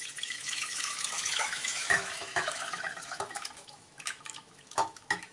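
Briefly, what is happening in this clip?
Prunes in mulled wine poured from a glass bowl into a stainless-steel saucepan.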